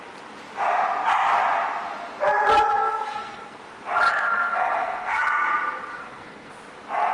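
A dog barking repeatedly: about six loud barks a second or so apart, each trailing off in echo.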